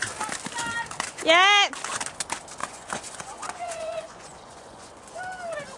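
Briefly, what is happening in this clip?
Welsh ponies moving about, hooves clip-clopping.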